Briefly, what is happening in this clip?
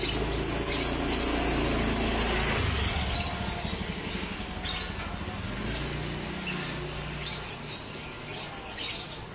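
Small birds chirping repeatedly in short high calls.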